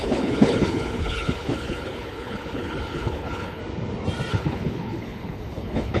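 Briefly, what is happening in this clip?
Steady wheel-and-rail running noise of a moving MEMU electric train, heard from its open door, with clicks and clatter over rail joints and points.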